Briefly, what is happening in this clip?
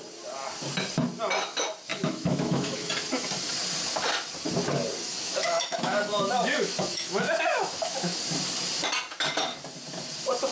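Kitchen tap running into a sink with a steady hiss while dishes are hand-washed quickly, plates, glasses and cutlery clinking and knocking together over and over.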